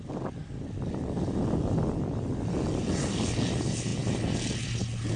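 Dyn'Aéro MCR01 light aircraft's propeller engine running as it rolls along a grass strip for takeoff. The steady engine note grows stronger about halfway through.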